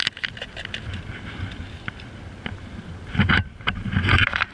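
Clicks and rattles from handling a metal fish lip-grip and a tape measure, with two louder clusters of knocks and rustling about three and a half and four and a half seconds in.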